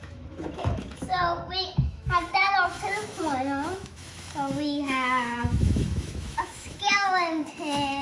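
A young child's high voice, vocalising and chattering without clear words, with plastic shopping bags rustling as he digs into them.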